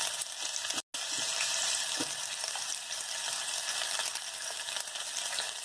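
Chopped onion and green chilli sizzling in hot oil in a kadai, a steady frying hiss that drops out for a moment about a second in.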